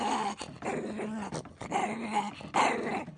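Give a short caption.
Maltese puppy growling in irritation: a long run of growls with short breaks between them.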